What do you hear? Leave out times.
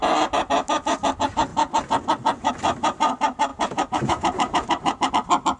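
A hen calling.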